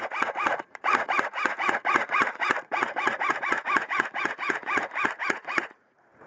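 Airsoft rifle firing rapid strings of shots, about seven a second, each shot a sharp crack with a short whine. There are three long bursts with brief breaks between them, and the firing stops about five and a half seconds in.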